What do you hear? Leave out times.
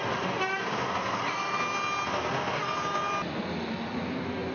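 Many banger race cars' engines running and revving together in a dense roar, with horns tooting.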